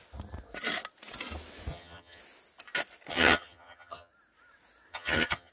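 Pointed steel shovel digging into loose soil: three scraping scoops about two seconds apart, the middle one loudest, with a few dull thuds of the blade early on.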